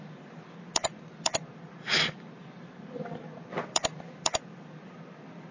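Computer mouse clicking: about five sharp, paired press-and-release clicks as the page is navigated, with a short hiss about two seconds in over a faint steady hum.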